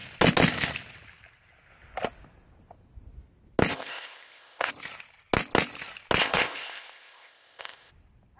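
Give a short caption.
Battle Rifle Company BR308, a 12.5-inch AR-10-style short-barrelled rifle in 7.62x51 NATO/.308 with a four-chamber muzzle brake, firing rapid strings of shots, several shots to a string.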